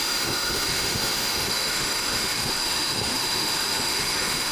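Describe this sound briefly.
Steady whirring hiss from a small motor such as a fan.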